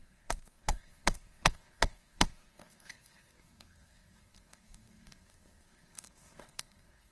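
A quick series of seven sharp knocks, about two and a half a second, each ending abruptly, followed by a few faint clicks and rustles.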